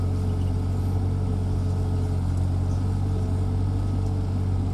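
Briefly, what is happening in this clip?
Compact excavator's diesel engine running at a steady speed while digging.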